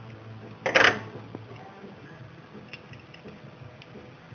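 Hand tools and small steel parts being handled: a wrench turning a nut on a short threaded rod. There is one louder clatter about a second in, then a few faint ticks.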